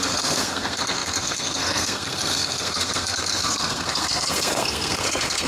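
Horse-drawn sickle-bar mower cutting hay, its reciprocating knife giving a rapid, steady mechanical clatter.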